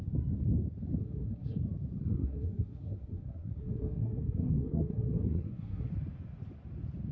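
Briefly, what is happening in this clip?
Wind rumbling unevenly on a phone microphone, with short high chirps, like small birds, now and then.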